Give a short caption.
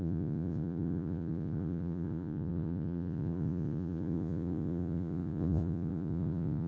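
Steady road and engine noise inside the cabin of a moving Haval Jolion, with a few short low thumps spread through it.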